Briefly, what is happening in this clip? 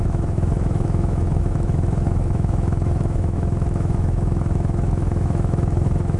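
Motorcycle engine running steadily while riding at cruising speed.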